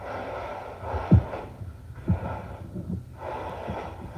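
A woman breathing heavily and sniffling in three long, shaky breaths, heard through a television's speaker. Two dull thumps come about a second in and just past two seconds, the first the loudest sound.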